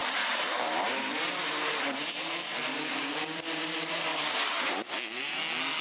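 Several motoball motorcycle engines revving at once, their pitches rising and falling over one another, with a short dip in the sound about five seconds in.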